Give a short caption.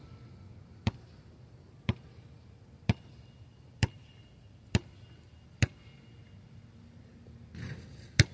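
A basketball dribbled on an asphalt court.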